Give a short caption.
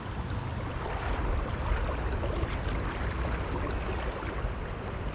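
Swollen creek water rushing steadily, running high and fast after a heavy storm, with a low rumble of wind on the microphone.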